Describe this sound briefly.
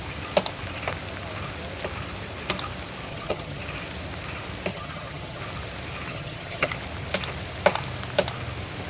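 Light rain falling steadily, with scattered drops tapping irregularly close by.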